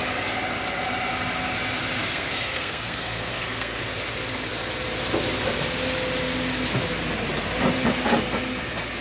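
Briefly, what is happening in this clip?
Sumitomo hydraulic excavator's diesel engine running steadily while its bucket pushes and piles brush.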